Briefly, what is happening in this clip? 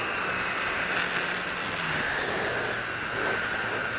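Electric motor and propeller of an AXN foam FPV plane, heard through the onboard camera, running with a steady whine whose pitch steps and glides down as the throttle comes back for landing.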